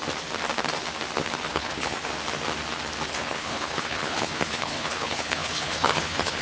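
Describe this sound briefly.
Rain falling on wet pavement: a steady hiss with many small drop ticks.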